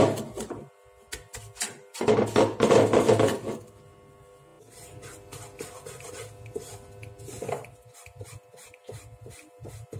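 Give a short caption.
A spatula stirring and scraping a dry, crumbly crust mixture around a nonstick frying pan, in a rapid run of short scrapes and taps.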